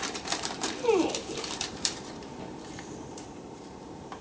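Paper rustling and crinkling in hand, a gift tag and wrapping being handled, busiest in the first two seconds and fainter after. About a second in comes one short voice-like sound falling in pitch.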